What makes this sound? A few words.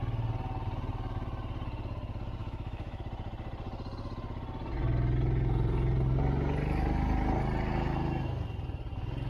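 motorcycle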